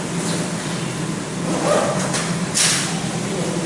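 A steady low background hum, with a brief hiss-like noise just under three seconds in.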